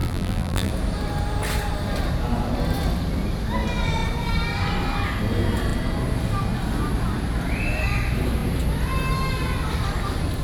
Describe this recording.
In the Plaza, Holiday Many tourists, Very hot weather